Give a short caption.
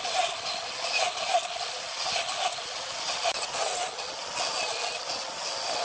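Wood lathe running while a turning tool cuts into a rough, out-of-round charred log, with a steady motor hum and irregular sharp knocks and scraping as the tool bites the uneven surface.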